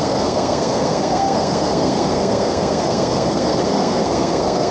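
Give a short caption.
Whitewater creek rushing over steep rapids and a waterfall: a steady, unbroken rush of water.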